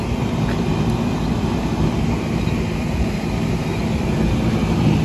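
Storm wind blowing steadily and buffeting the microphone, heard as a low rumble.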